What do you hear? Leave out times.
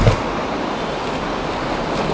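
Steady rush of shallow creek water running over rocks.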